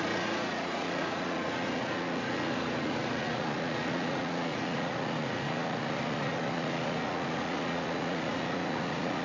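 Hi Sifter tumbler screener running steadily while screening graphite powder: an even motor hum with a broad mechanical rush, which cuts off suddenly near the end.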